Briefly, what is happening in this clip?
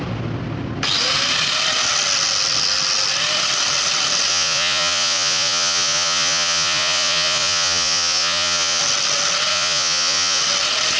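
Angle grinder grinding rust off a steel hammer head: a steady high whine over a harsh hiss.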